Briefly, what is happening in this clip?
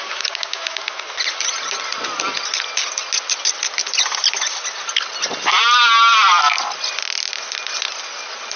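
Steel hoe and shovel scraping and chopping through wet cement mortar on a concrete floor, giving many short scrapes and clicks.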